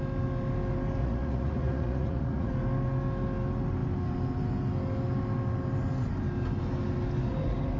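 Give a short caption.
ASV RT-40 compact track loader's diesel engine running steadily under load, heard from inside the cab, with whining tones that come and go as the machine works.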